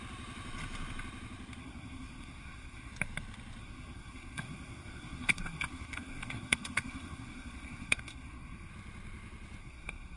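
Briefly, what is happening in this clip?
ATV engine idling steadily in a low rumble, broken by scattered sharp knocks and clatters.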